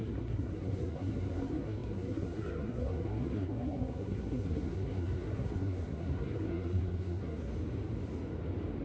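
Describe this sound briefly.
New York City L train subway car running at speed, heard from inside the car: a steady rumble of wheels on the rails.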